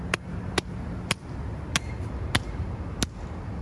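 A hand slapping a bare, tensed stomach: eight sharp smacks, roughly half a second apart, over a low background rumble.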